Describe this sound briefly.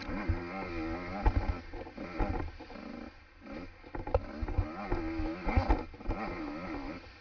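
Small-bore two-stroke enduro dirt bike's engine revving up and down as the throttle is opened and closed, easing off briefly several times. Short low thumps from the bike hitting bumps in the trail.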